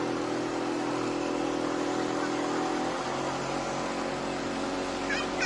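Motorboat engine running steadily over a constant hiss, its note shifting about two and a half seconds in. A voice cuts in briefly near the end.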